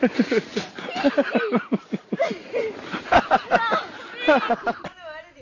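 People talking and laughing. About five seconds in, a cut brings in different, quieter voices.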